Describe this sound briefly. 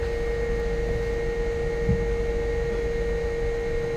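A steady machine hum with one clear, constant tone and a low rumble underneath, with a couple of faint knocks.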